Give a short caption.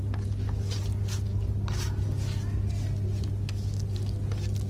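Fingers squishing and scraping a wet masala paste of chili powder, turmeric, ground spices and oil on a steel plate, in soft irregular squelches, over a steady low hum.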